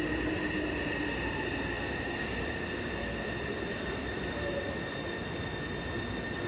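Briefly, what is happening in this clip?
Taipei Metro C301 train pulling into the station along the platform and slowing: a steady rumble of wheels on rail with a steady high whine over it.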